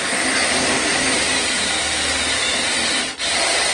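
Cordless drill running a 1/4-inch bit through a steel can and the stacked can lids inside it, a steady whirring cut with a brief let-off about three and a half seconds in.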